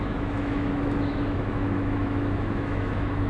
Berlin, Sybelstreet, construction - berlin, sybelstreet, construction
Outside on the street. The sound of a bigger house construction on a cold winter morning.
soundmap d - social ambiences and topographic field recordings
Berlin, Germany, 7 February